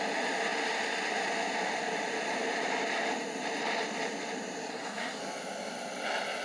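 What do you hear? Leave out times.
Steady pressurised spraying hiss as engine parts are cleaned.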